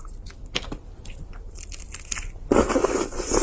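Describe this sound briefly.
Close-up eating sounds of raw red shrimp: shells crackling and snapping as they are peeled by hand, and the soft flesh being bitten and chewed, with a few louder wet bites along the way.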